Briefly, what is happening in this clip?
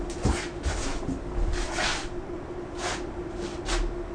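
Steel rack parts being handled and fitted: irregular sharp metal clicks and knocks.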